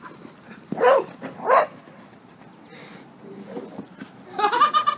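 Corgi barking excitedly in play: two short barks about a second in and a little over half a second apart, then a louder burst near the end.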